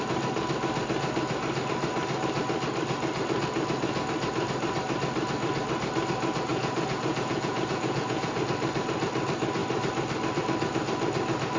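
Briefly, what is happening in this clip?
CNY E900 computerized embroidery machine stitching a design, the needle running at a steady fast rate over a constant motor whine as the hoop shifts the fabric.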